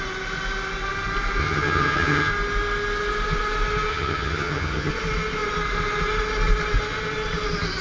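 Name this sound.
go-kart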